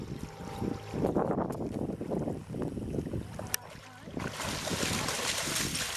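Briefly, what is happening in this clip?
Dogs splashing through shallow water as they wade ashore.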